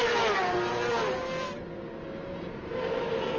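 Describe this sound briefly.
Racing superbikes at full throttle on the straight. The nearest engine's note climbs with a brief dip at a gear change.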